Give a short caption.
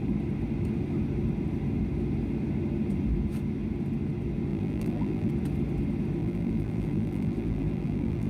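Steady rumble and hum of an airliner cabin during taxi, from the jet engines running at low thrust as the plane rolls along the taxiway. Faint clicks and light knocks are scattered through it.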